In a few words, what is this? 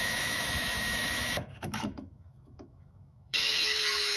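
angle grinder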